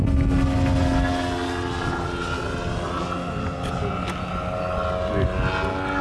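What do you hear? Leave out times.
Engine and propeller of a Carf MX2 aerobatic RC model plane running in flight: a steady droning note that wavers slightly in pitch.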